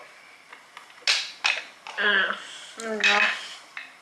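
Plastic and metal parts of a bassinet stand clicking and knocking together as a leg is worked into the base hub: several sharp clacks, the loudest near the end.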